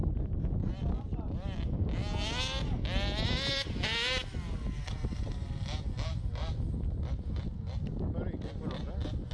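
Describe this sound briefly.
A 50cc two-stroke engine in an HPI Baja RC car revving up and down in three main bursts, its pitch wavering and gliding as the car speeds up and slows, over a steady low wind rumble on the microphone.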